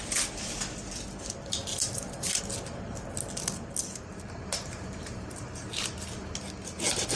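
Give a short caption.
Fresh broad beans being peeled by hand: a steady run of small clicks and snaps as the skins split and the beans drop into bowls, with a knife cutting on a wooden board.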